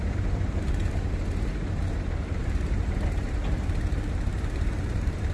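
Tractor's diesel engine running steadily under load as it pulls a heavily loaded sugarcane trolley forward, a low, even rumble.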